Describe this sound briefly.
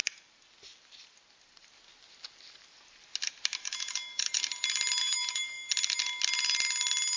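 Mechanical wind-up alarm clock's bell ringing.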